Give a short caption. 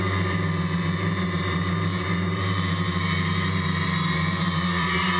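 Quadcopter's electric motors and propellers running steadily in flight, a loud hum made of several steady tones, heard up close from the GoPro mounted on the craft.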